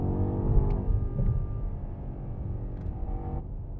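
BMW X5 M Competition's 4.4-litre twin-turbo V8 running at cruising speed on the expressway, with a steady engine note over tyre and road rumble. The sound dies down near the end.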